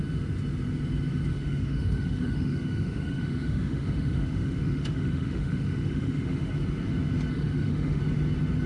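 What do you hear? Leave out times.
Cabin noise of a Boeing 737-800 taxiing, its CFM56-7B engines at idle: a steady low rumble and drone with a thin high whine.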